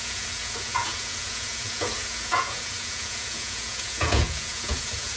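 Brussels sprouts and garlic sizzling steadily in hot oil in a frying pan. A few light knocks and one louder thump a little past the middle come from the sprouts being stirred with a spatula.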